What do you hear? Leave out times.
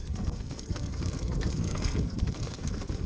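Mountain bike ridden fast down a rocky dirt trail: a heavy low rumble of wind on the camera microphone and tyres rolling over stones, with frequent clicks and rattles from the bike over the bumps.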